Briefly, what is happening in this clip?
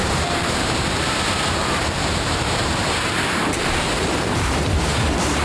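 Loud, steady wind rush buffeting the microphone of a wrist-mounted camera in tandem skydive freefall.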